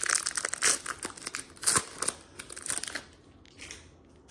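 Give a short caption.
Foil trading-card pack wrapper being torn open and crinkled by hand.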